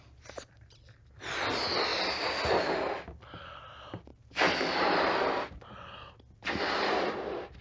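A person blowing up a latex balloon by mouth: three long, breathy blows of air into it, with short pauses between them.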